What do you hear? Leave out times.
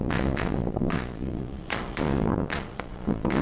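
Wind buffeting the microphone: a constant deep rumble broken by many irregular sharp knocks and thuds.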